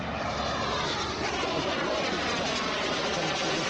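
Gas turbine of a large 1/3.5-scale BAE Hawk 100 radio-controlled model jet flying past. It makes a steady rushing jet noise that grows louder over the first second and then holds.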